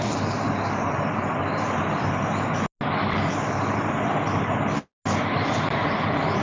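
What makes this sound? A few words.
background noise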